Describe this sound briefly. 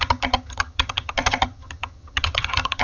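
Rapid, light tapping and clicking on a hard surface, irregular and nearly continuous, with a few short pauses, over a faint steady hum.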